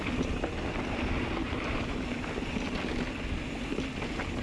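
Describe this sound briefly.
Kona Process 134 mountain bike riding along a dirt trail: tyres rolling over the ground and the bike rattling, under steady wind noise on the microphone.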